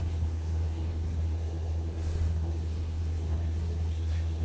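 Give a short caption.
A steady low motor drone, unchanging in pitch.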